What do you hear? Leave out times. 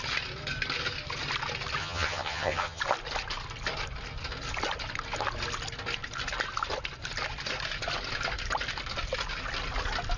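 Water splashing and sloshing in a stainless steel basin as hands scrub a raw pig's leg under the water, in quick, irregular splashes.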